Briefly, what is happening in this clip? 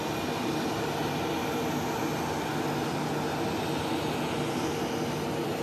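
Boeing 737-800's CFM56 jet engines running at idle at close range, a loud steady rush with a faint high whine.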